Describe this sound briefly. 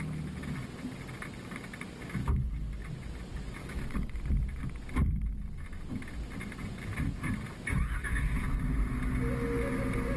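Jeep engine running at low speed on a dirt trail, heard through a hood-mounted camera's microphone.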